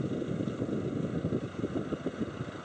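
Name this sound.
jet airliner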